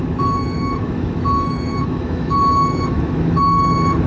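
A vehicle's reversing alarm beeping steadily about once a second, four beeps, over the low running of a truck engine.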